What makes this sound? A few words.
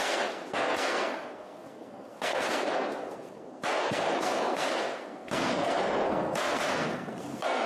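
firecracker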